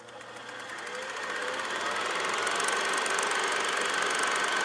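Film projector starting up: it grows louder over the first couple of seconds, with a short rising whine as the motor comes up to speed, then settles into a steady, fast mechanical clatter.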